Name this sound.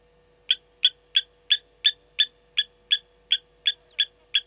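lapwing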